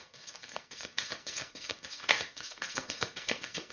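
A deck of cards being shuffled by hand: a quick, irregular run of soft clicks and slaps as the cards riffle and knock against each other.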